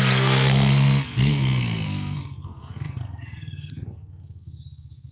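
Dirt bike engine revving hard, held at high revs for over a second, then a short break and a second rev that falls away. After that a low, steady engine putter continues, with faint high chirps over it.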